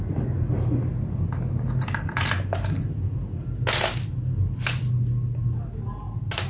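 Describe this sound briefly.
Scattered small clicks and knocks of metal and plastic as a laptop's 2.5-inch hard drive is unscrewed and slid out of its bay, with a couple of short squeaks. A steady low hum runs underneath.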